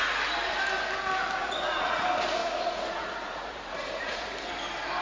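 Dull thuds from boxers' feet and gloves on the ring canvas during a bout, with voices calling out in a hall.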